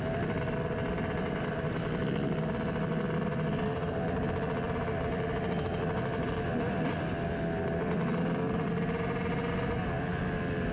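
Dirt bike engine running at a steady cruising speed, heard from on the bike, its pitch holding with only slight wavers.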